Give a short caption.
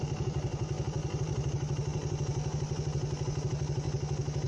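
Small motorcycle engine running steadily close by, an even low hum with a fast, regular pulse that neither revs up nor dies away.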